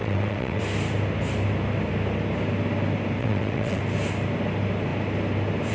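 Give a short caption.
Steady low hum with hiss, the background noise of the recording setup, broken by a few brief soft high hisses.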